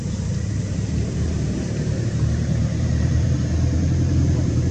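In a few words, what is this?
engine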